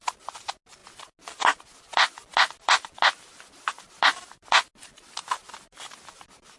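Balloon bubbles of a homemade EVA-foam pop-it being pressed by fingers, giving a string of short sharp pops at an uneven pace. The loudest come in a quick run of about seven in the middle, with fainter ones before and after.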